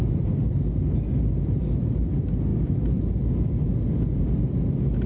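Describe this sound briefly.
Airbus A321neo airliner cabin noise heard from a window seat during the climb: a low, steady rumble of engines and rushing air, with a faint steady hum above it.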